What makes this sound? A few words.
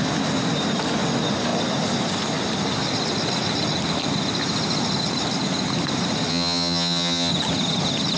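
insects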